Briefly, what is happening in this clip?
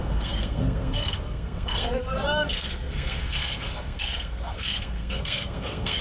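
A heavy vehicle engine idling with a strong low rumble. After a cut, a long run of regular sharp metallic clicks and rattles from a worker freeing the lashing at the crane's wheel, typical of a chain binder's ratchet being worked loose.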